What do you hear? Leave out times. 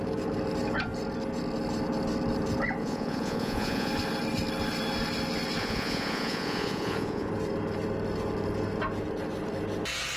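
Large band saw running and cutting a strip of hardwood: a steady hum from the motor and wheels, with the blade hissing through the wood and a few faint short squeaks.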